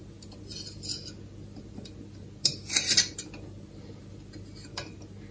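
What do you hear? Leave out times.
Homemade air-spaced variable capacitor, aluminium plates on an M4 threaded-bar shaft, turned by hand.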